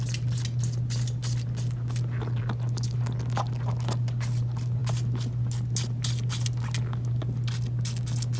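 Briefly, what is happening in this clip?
Baby goat sucking on a bottle nipple.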